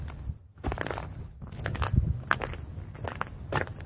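Irregular footsteps crunching on snow-crusted lake ice.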